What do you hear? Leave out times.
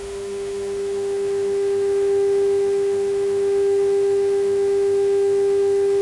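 Steady pure test tone from a Marconi 201A vacuum-tube radio's speaker. It is the signal generator's modulation coming through the set's IF stages.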